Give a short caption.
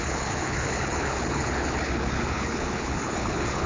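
Street traffic on wet roads.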